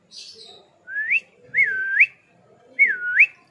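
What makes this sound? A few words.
parrot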